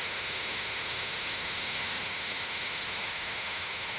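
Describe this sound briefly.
Hypertherm Powermax 105 plasma torch on a Dynatorch XLE CNC table, cutting holes in steel plate: a steady, loud hiss from the arc.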